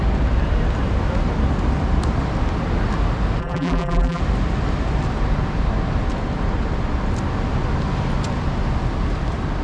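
City street traffic noise: a steady rumble of passing vehicles, with a faint steady hum and a few light ticks.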